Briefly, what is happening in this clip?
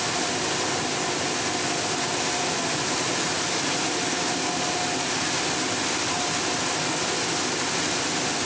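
Engine of a motorized river tour boat running steadily at cruising speed, a steady hum over the rushing water of its churning wake.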